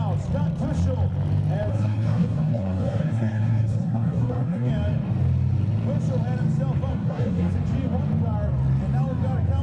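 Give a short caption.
Several demolition derby compact cars' engines revving hard and rising and falling in pitch as the cars ram each other, with a few sharp crunches of impacts. Voices shout over the engines throughout.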